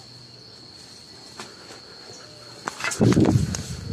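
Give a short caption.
Rustling and crackling in dry undergrowth.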